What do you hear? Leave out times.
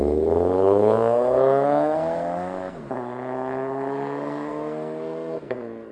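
Subaru BRZ's flat-four engine through a Nameless Performance cat-back exhaust, launching from a standstill.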